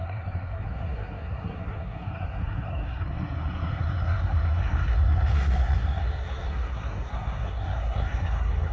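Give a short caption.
Pair of Norfolk Southern diesel locomotives approaching slowly on a yard track.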